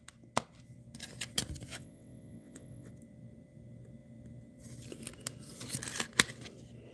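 Trading cards being handled against clear plastic card sleeves: faint rustling and sliding, with a few light clicks.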